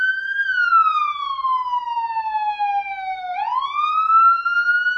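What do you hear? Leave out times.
Police siren wailing.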